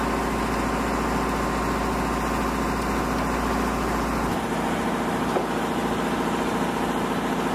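Steady engine hum with several steady tones running under it. The low drone drops off abruptly about four and a half seconds in, and the hum carries on.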